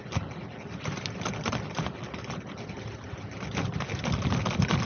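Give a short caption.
Bicycle on the move.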